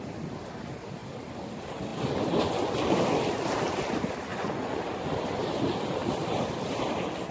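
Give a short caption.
Sea waves surging and breaking, with strong wind blowing on the microphone.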